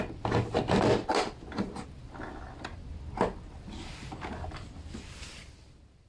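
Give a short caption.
Hard plastic clicks and knocks from an RC truck's plastic body shell being handled and pressed onto its chassis.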